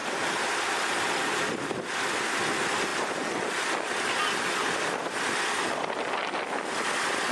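Steady rushing noise of wind buffeting the microphone, even throughout with no distinct event standing out.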